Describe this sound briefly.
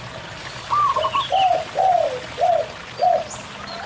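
Zebra doves and spotted doves cooing back and forth.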